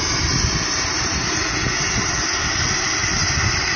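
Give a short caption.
Steam locomotive 46512, an LMS Ivatt Class 2MT 2-6-0, hissing steam over a low rumble.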